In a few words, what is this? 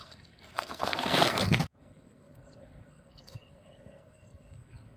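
plastic sack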